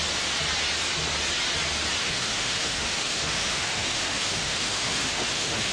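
Steady hissing of a spinning firework wheel on a castillo tower, its sputtering spark jets driving it round.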